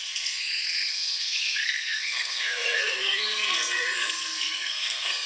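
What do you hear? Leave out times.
Many small birds chirping and twittering busily and irregularly.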